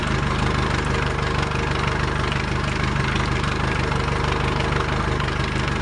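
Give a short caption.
Yamaha 115 outboard motor idling steadily.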